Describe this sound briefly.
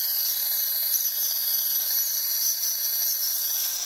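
Dental scaler running in the mouth during a teeth cleaning: a steady high whine over hissing water spray and suction.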